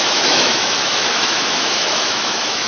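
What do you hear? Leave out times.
Steady hiss.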